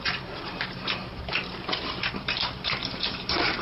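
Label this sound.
eating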